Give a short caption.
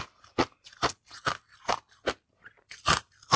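A person biting and chewing chunks of crushed ice close to a clip-on microphone.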